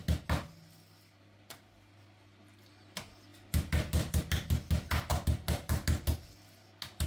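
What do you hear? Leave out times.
Metal meat mallet pounding a raw chicken breast flat on a countertop.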